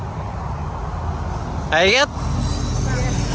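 Steady low rumble of highway traffic passing nearby, with a short spoken word about one and a half seconds in.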